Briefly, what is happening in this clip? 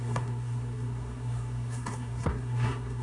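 Kitchen knife cutting through a rack of smoked ribs on a wooden cutting board: a few short knocks and scrapes of the blade.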